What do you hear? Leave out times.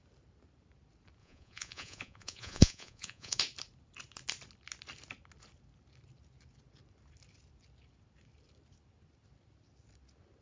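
Hands squishing and kneading sticky glitter slime: wet crackles and sharp pops in bursts.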